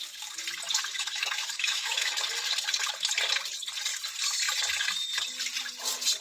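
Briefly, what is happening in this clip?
Stiff plastic scrub brush scrubbing a crab's shell at a sink.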